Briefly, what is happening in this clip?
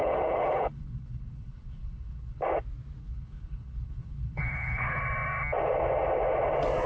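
1200-baud packet radio data bursts from an ICOM 7100 transceiver: the ping packets going out and coming back over the air.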